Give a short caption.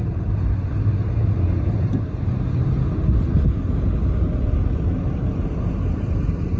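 A car running at low speed, heard from inside the cabin: a steady low rumble of engine and tyres.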